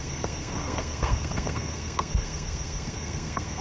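Insect chorus: a steady high-pitched trill. A few faint clicks and knocks break through it, the sharpest about two seconds in.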